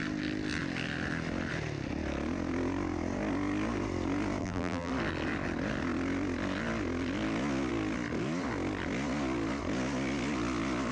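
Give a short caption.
Off-road motorcycle engine running, its pitch rising and falling continuously as the throttle opens and closes.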